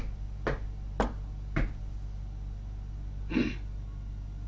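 Steady electrical hum, with a run of sharp taps about two a second that stops about two seconds in, and one softer brushing noise near the end.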